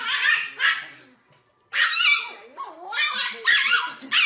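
Small dog barking and yapping in quick, high-pitched bursts, about two a second, with a short break a little over a second in: protective barking at a person leaning in to hug its owner.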